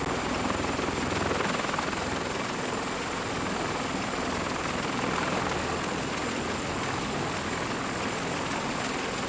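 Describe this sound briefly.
CH-53E Super Stallion heavy helicopter hovering low and settling onto a ship's flight deck. Its rotor and three turboshaft engines make a loud, steady noise with a thin high whine on top.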